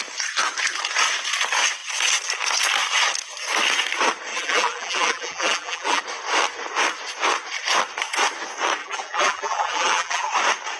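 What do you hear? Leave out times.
Close-miked crunching of refrozen layered block ice with mixed berries, bitten and chewed: a dense, irregular run of sharp cracks.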